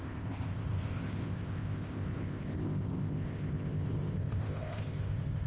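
Street traffic: a steady low engine rumble, as of motorbikes and cars running close by.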